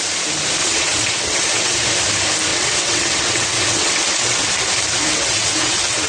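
Sliced onions and garlic paste sizzling steadily in hot oil in a wok while being stirred with a silicone spatula; the garlic is frying to lose its raw smell.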